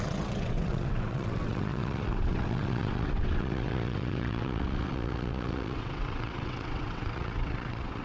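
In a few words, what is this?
kart engine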